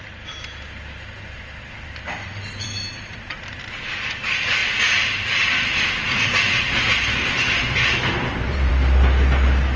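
Metal clicking and rattling of a socket wrench on the crankshaft pulley bolt of a Mitsubishi Pajero Sport/Strada Triton, as the already-loosened bolt is turned out. A few light clicks come first, then a dense run of rapid clicking for a few seconds, and a low rumble swells up near the end.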